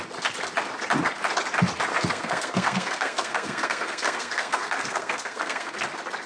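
Audience applauding: a dense patter of many hands clapping that eases off near the end, with a few dull thumps in the first three seconds.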